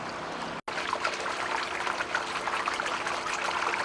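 Muddy floodwater trickling and pouring into a flooded cellar entrance, with a steady low hum underneath. The sound cuts out for an instant just under a second in, then the trickling resumes.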